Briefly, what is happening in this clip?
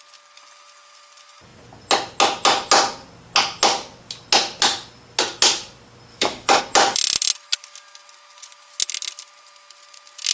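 Hand ratchet clicking as it loosens the camshaft bearing cap bolts on a Mazda BP 1.8 twin-cam head.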